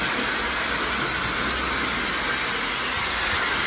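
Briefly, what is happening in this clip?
A Dyson Supersonic hair dryer running steadily while drying wet hair.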